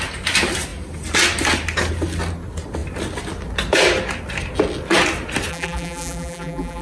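A hard plastic trim-clip assortment case being handled and snapped open: a few sharp plastic clicks and knocks, the loudest about halfway through, then two more close together a second later.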